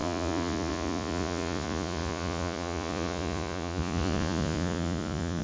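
Hot-air balloon propane burner firing: a long steady roaring blast that starts suddenly and cuts off about seven seconds later.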